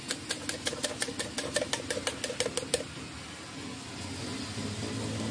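A spoon clinking rapidly against a metal cup, about five strokes a second, as the egg and scallion filling for martabak telor is beaten, stopping about two and a half seconds in. Under it a steady engine hum grows louder near the end.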